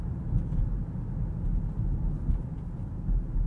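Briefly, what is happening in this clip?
Inside the cabin of a BMW X5 xDrive40i on the move.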